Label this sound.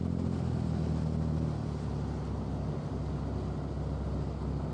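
engine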